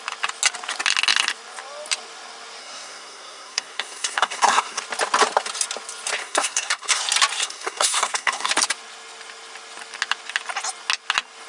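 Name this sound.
hand drill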